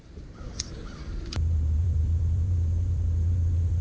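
A loud, steady low rumble that starts abruptly about one and a half seconds in and holds at one level. A single sharp click comes just before it.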